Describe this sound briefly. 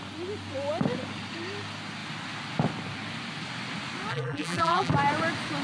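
Fireworks and firecrackers going off around the neighbourhood.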